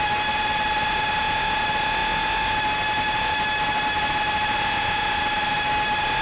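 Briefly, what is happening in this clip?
The quadcopter's four DYS 1306 4000KV brushless motors spinning 3-inch Gemfan Flash props, picked up by the onboard camera: a steady high-pitched whine over a hiss.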